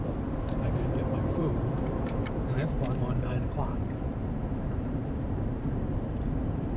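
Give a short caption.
Steady road and engine rumble heard inside a car's cabin while driving at highway speed.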